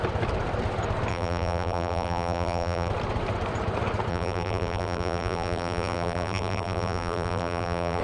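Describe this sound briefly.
7¼-inch gauge miniature steam locomotive running along the track, heard as a steady rushing noise of the engine and its wheels on the rails.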